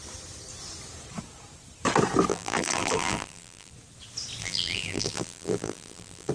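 Handling noise: a burst of rustling and sharp clicks about one and a half seconds in as the angler handles his gear by the chair, then lighter scattered clicks. A few short, high, falling chirps like a bird come in the middle.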